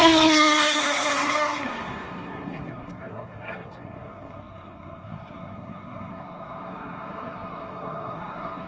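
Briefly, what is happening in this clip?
Radio-controlled speedboat's motor running at high speed on successive passes, its pitch rising and falling as it runs.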